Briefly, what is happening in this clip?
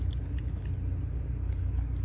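Soft wet chewing and suckling clicks from nursing kittens and a cat eating wet food, over a steady low hum.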